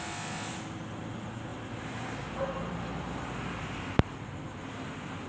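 Steady background rumble and hiss, with one sharp knock a little over three and a half seconds in.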